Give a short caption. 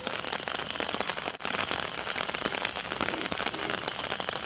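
John Deere lawn tractor engine running steadily.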